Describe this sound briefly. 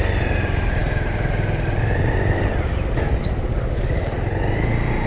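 Motorcycle running steadily at road speed while being ridden: a continuous low engine and road rumble, with a faint high whine that slowly rises and falls.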